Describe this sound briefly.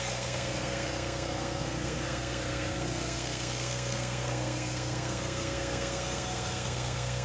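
A wooden fishing boat's engine running steadily under way.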